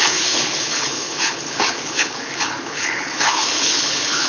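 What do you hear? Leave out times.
A spatula stirring and scraping a crumbly wheat-flour and jaggery mixture in a hot nonstick pan, over a steady sizzle as milk is poured in.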